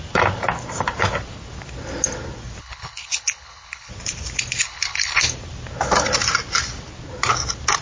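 Irregular small clicks and light scraping from a driver bit and small brass threaded standoffs being handled and fitted, with a few short scratchy stretches among the clicks.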